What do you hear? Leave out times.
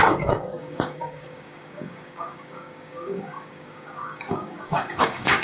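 Typing on a computer keyboard: scattered key taps, single and in quick runs, over a faint steady hum.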